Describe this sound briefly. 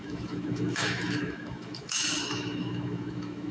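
Scattered sharp clicks and knocks from hand work on a metal electrical box and its fittings.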